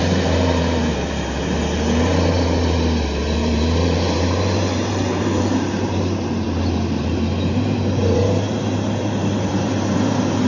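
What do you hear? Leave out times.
Heavy diesel engine of a Case 850K crawler dozer running hard while pushing dirt, its note rising and falling.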